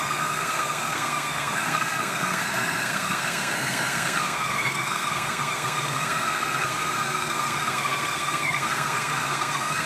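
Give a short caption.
Electric food processor motor running at speed, chopping a thick spiced paste: a steady whine that wavers slightly in pitch as the blade works through the mixture.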